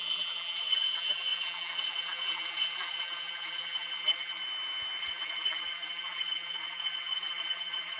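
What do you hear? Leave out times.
Laser engraving machine running as it stipples a relief pattern into a polymer firearm grip: a loud, steady whine with one strong high tone.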